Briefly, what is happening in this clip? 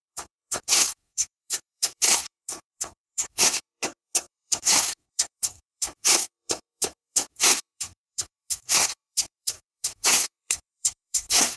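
Plastic model-kit runners being handled and laid into a cardboard box.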